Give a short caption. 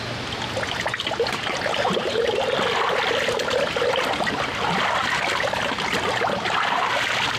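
Rubber boots kicking and splashing in a shallow flowing stream.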